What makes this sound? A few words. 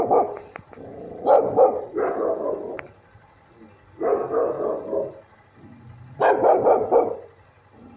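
dog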